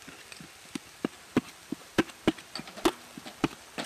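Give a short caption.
A metal spoon clanks and scrapes against a large steel wok while stir-frying onions and spice paste.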